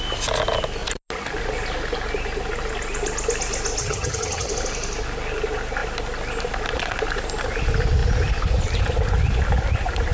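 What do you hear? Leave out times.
Woodland birdsong: many small birds chirping and calling in short, high notes.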